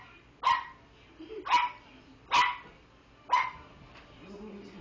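Small dog barking: five sharp barks about a second apart, then a fainter low sound near the end.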